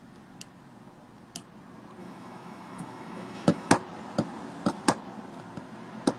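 Irregular clicking of computer keys or a mouse: about eight short, sharp clicks, a couple in the first half and most of them bunched together after about three and a half seconds.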